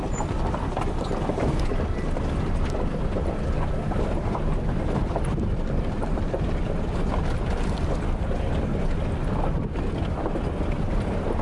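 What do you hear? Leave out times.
Steady rumble of a vehicle driving on a rough dirt road, heard from inside the cab, with many small rattles and knocks throughout.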